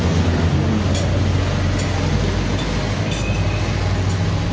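Steady low rumble of passing vehicles on a busy road, with a few faint clicks.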